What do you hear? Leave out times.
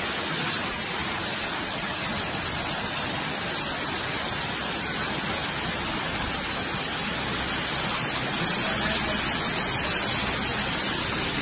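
Fast-flowing floodwater rushing, a loud steady wash of noise.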